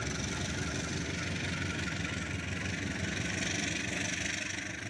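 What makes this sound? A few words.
locomotive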